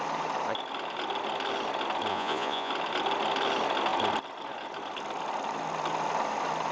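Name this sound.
drill press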